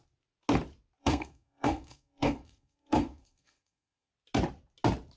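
A large knife blade struck down onto a taped cardboard shipping box about eight times in irregular succession, each a sharp short blow into the cardboard, as the blade is driven through the packing tape.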